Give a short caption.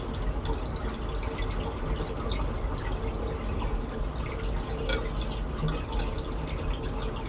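Steady trickle of running water with many small drips and splashes over a steady low hum, typical of a reef aquarium's water circulation.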